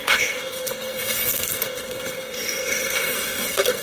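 A knife blade cuts through a plastic shipping strap on a cardboard box, which gives a single sharp snap. A faint scraping follows as the blade slits the packing tape, and near the end a few soft knocks as the cardboard flap is lifted.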